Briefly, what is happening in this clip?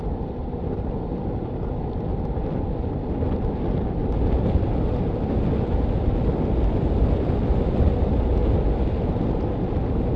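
Steady wind rushing over the microphone of a camera moving along a paved road, with low road rumble underneath.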